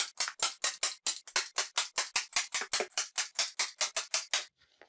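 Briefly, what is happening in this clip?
Handheld staple gun firing staples through an upholstery covering into a wooden frame.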